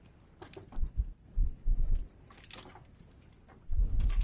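Wind buffeting the microphone on a small open boat at sea: irregular low rumbling thumps, a few short ones in the first half and a longer run near the end. Twice there is a brief hiss of splashing water at the boatside.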